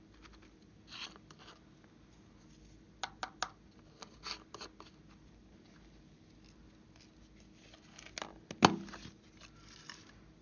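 Small plastic containers of slime toppings being opened and handled: scattered light clicks and crackles, and one sharp snap about eight and a half seconds in, the loudest sound.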